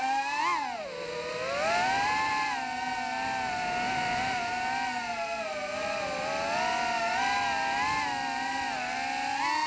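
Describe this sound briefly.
Emax 2004 3000 kV brushless motors of a 3.5-inch FPV quadcopter whining, their pitch rising and falling with the throttle, heard from the drone's onboard camera.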